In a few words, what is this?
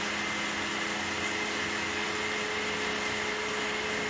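blender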